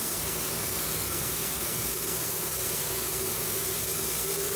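Steam locomotive venting steam from the top of its boiler: a steady, even hiss. A faint low tone creeps in near the end.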